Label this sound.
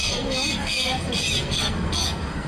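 bird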